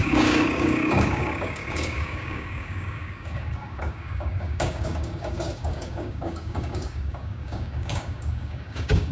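Screwdriver tightening the copper-wire terminal screws on a wall light switch: a quiet run of small clicks and scrapes of metal on metal, with a few sharper clicks near the start and near the end.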